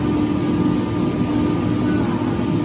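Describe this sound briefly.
Gondola cable car station machinery running: the bull wheel and cabin conveyor give a steady mechanical hum with a few held tones.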